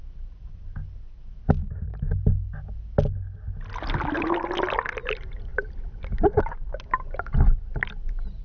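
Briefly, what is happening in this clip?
Muffled underwater sound picked up by a GoPro held under water on a pole from a kayak.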